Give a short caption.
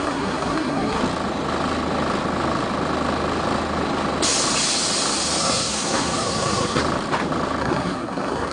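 Scania CN113ALB articulated city bus heard from inside the cabin: its diesel engine idles at a standstill.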